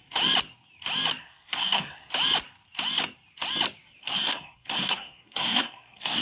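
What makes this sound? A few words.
power drill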